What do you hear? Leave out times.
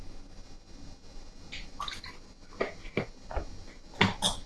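Liquid glaze poured from a plastic bottle into a plastic tub.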